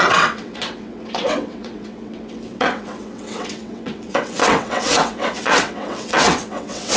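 Stainless measuring cups and spoons clinking and a kitchen knife tapping on the countertop as utensils are moved about: a few separate clinks, most of them in the last few seconds, over a faint steady hum.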